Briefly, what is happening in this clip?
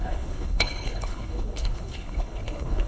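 Wooden chopsticks tapping and scraping in a ceramic rice bowl.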